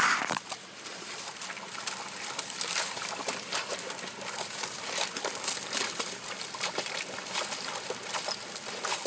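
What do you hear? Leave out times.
Thin skim ice crackling and breaking, with small splashes, as a Brittany spaniel swims through it in a steady stream of tiny crackles.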